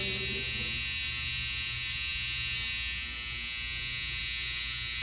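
Babyliss Pro Gold FX hair trimmer running with a steady, even high buzz as its T-blade trims the hairline around the ear.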